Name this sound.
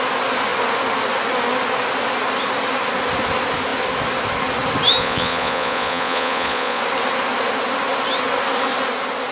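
honey bees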